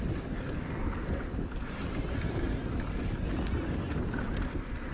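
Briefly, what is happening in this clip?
Wind rushing over the microphone and the steady rumble of mountain-bike tyres rolling fast over a dry, dusty dirt trail, with brief rattles of the bike over bumps.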